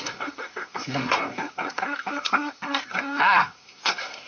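Domestic hens clucking in short, quick calls, with one louder squawk about three and a half seconds in. A metal ladle clinks once against a pot just after.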